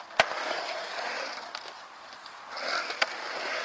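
Skateboard on a concrete mini ramp: two sharp clacks of the board and trucks hitting the coping just after the start, then the wheels rolling over the concrete. The rolling swells near the end, with another clack partway through it.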